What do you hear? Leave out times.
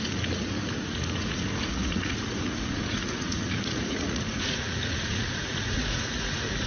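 Puff puff dough balls deep-frying in hot oil in a saucepan: a soft steady sizzle with scattered small pops and crackles.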